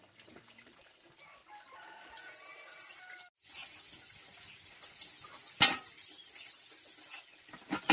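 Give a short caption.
Dishes being washed by hand in a basin: water splashing and small metal clinks.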